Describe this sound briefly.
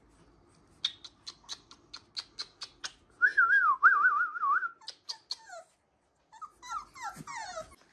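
Puppies whining and whimpering in high, falling whines.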